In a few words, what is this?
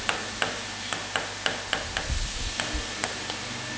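stylus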